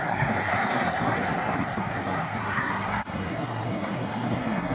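Steady noise of road traffic, broken by a brief drop about three seconds in.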